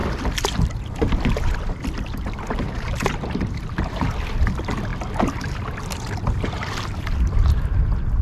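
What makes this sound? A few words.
kayak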